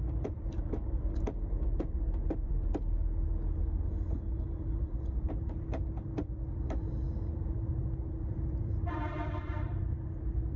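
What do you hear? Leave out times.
Metal spoon clicking again and again against a ceramic bowl while boiled balut eggs are scooped and eaten, over a loud steady low rumble and a constant hum.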